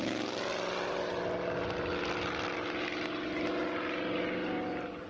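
Engine and propeller of a giant-scale radio-controlled P-51 Mustang model making a low pass. The pitch drops as it goes by, then the engine runs steadily as the plane climbs away, until the sound cuts off near the end.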